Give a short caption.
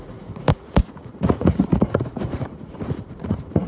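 Cardboard slipcover being forced back over a DVD box set: rubbing, scraping and knocking of cardboard on the case.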